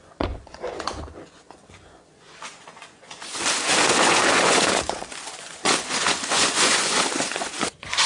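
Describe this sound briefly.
Dishes and glassware clattering and clinking, with many short knocks.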